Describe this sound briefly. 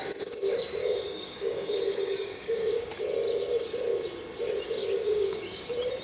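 A nightingale singing in a dawn chorus: varied phrases of rapidly repeated high notes and trills, broken by short pauses.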